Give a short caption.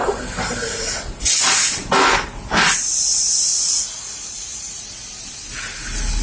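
Cold box core shooter machine cycling.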